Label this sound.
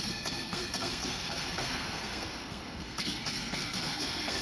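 train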